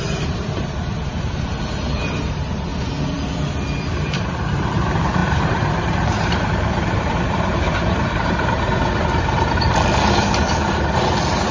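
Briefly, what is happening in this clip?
Band saw running steadily while its blade cuts wooden spoon blanks, with a constant low motor hum.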